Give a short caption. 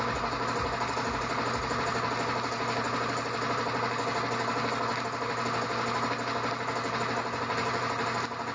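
A small handheld electric tool running steadily as it carves polystyrene foam.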